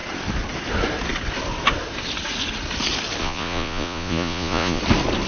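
Wind buffeting the microphone and tyres rolling over wet dirt as a hardtail mountain bike is ridden down a forest trail, with a few short knocks from the bike over bumps.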